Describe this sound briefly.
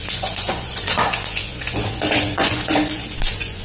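Cumin, mustard seeds and dried red chillies crackling and popping in hot oil in a kadai, the tempering stage of a sambar. A metal spoon stirs them, with one sharp knock against the pan.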